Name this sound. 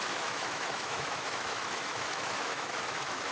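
rain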